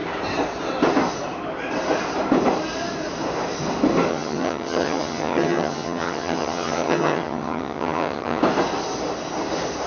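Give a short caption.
Diesel railcar running along jointed single track, heard from inside beside the driving cab.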